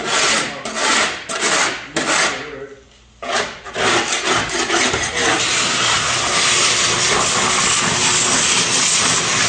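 A hand scraper rasps in quick repeated strokes across the sludge and dross caked on the bottom of a drained plasma-table tray. About five seconds in, a shop vacuum starts running steadily.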